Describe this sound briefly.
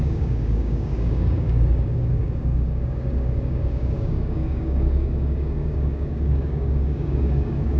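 Volvo B7TL double-decker bus's 7.3-litre Volvo D7C diesel engine running as the bus drives, with faint whines from the drivetrain rising and falling in pitch.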